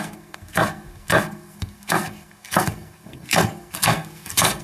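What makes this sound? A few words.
knife chopping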